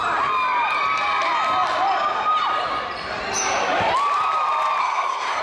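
Basketball bouncing on a hardwood gym floor, with crowd voices and shouting echoing in the gym.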